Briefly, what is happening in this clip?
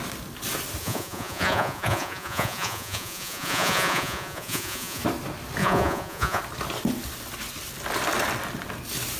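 Large yellow foam sponge squeezed by hand in a sink of soapy water.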